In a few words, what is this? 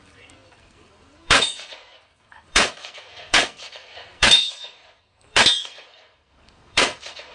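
gunshot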